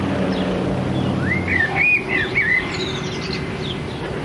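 A light aircraft's engine drones low and steady for about the first two seconds, then stops; birds chirp several times in quick rising-and-falling calls just before the middle.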